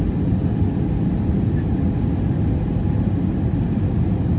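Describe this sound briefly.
Steady low rumble of cabin noise inside an Airbus A320 on descent: the airflow and its two IAE V2527-A5 turbofan engines, heard from a window seat over the wing.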